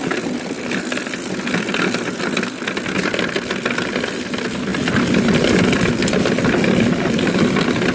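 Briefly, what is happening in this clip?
Mountain bike descending fast on a dirt singletrack: wind rushing over the camera's microphone, tyre noise on the dirt and frequent clicks and rattles from the bike.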